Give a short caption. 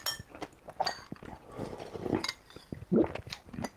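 Close-up eating sounds: chewing and crunching of food, with metal chopsticks and a spoon clinking sharply against a stainless steel rice bowl and dishes many times.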